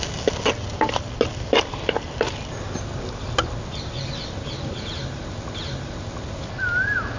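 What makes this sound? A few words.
spoon on pan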